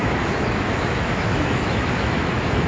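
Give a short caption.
Steady outdoor ambience: an even rushing noise with a few faint, high bird chirps now and then.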